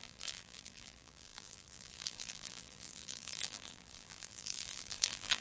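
Pages of two Bibles being turned and leafed through: a run of soft papery rustles and flicks, a little louder near the end.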